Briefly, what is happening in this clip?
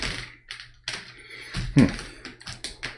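Paintbrushes clattering and clicking as they are handled while one is picked out.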